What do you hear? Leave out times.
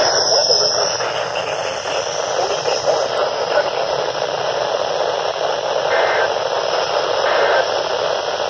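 Steady static hiss from a handheld NOAA weather radio receiver's speaker, with no clear broadcast voice coming through.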